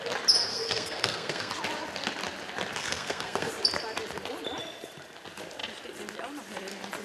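Handball practice game on an indoor sports-hall floor: a handball bouncing and many footfalls, a few short high squeaks of players' shoes, and girls' voices calling out during play.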